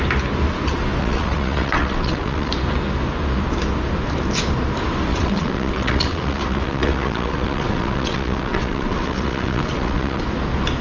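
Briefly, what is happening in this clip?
Two people eating rice and curry by hand: wet squishing of fingers mixing rice and curry on plates, with scattered small clicks and mouth smacks from chewing, over a steady low background hum.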